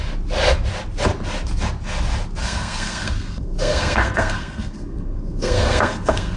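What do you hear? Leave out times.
Kitchen knife peeling and cutting an eggplant on a wooden cutting board: a series of short scraping strokes with several sharp knocks of the blade on the board.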